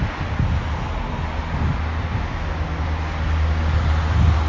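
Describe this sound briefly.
Low rumble of a running vehicle.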